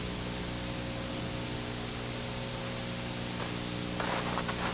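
Steady hiss with a low electrical hum underneath: the background noise of an old VHS tape recording. A faint rustle comes in near the end.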